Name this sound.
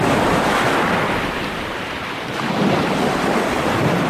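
sea waves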